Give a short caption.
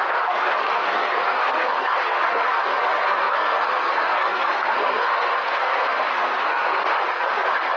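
Shallow rocky stream running over stones: a steady, even rush of water with fine splashing.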